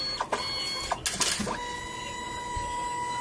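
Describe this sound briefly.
DNP DS-RX1 dye-sublimation photo printer running with its covers off: a few sharp mechanical clicks.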